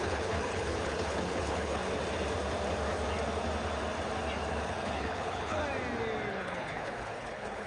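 Baseball stadium crowd, a steady dense din of many fans' voices, with a couple of falling calls rising above it about six seconds in.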